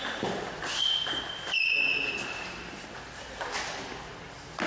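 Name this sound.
table tennis ball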